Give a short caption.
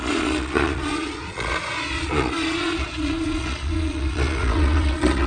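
Electric 700-size RC helicopter (XL Power Specter 700) in flight: a steady motor-and-gear whine with the main rotor blades whooshing again and again as it manoeuvres. A low rumble surges and fades underneath.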